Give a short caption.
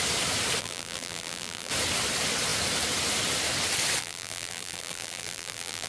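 Steady rush of water, an even hiss with no breaks.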